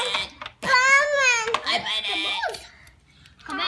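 A toddler vocalizing in a high-pitched silly voice: one drawn-out call that rises and falls about half a second in, then a few shorter sounds, with a brief lull shortly before the end.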